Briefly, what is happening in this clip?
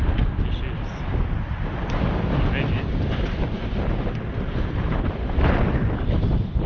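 Steady wind noise buffeting a helmet-mounted action camera's microphone while riding, mostly a low rumble.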